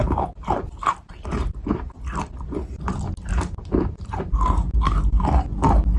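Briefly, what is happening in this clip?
Close-up chewing of soaked chalk chunks.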